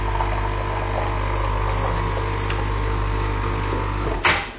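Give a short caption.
Nescafé Dolce Gusto Mini Me capsule machine brewing, its pump running with a steady buzzing hum.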